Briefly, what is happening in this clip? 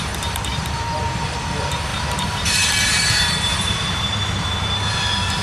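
Loaded coal hopper cars of a freight train rolling past: a steady low rumble of steel wheels on rail, with thin high-pitched wheel squeal on top.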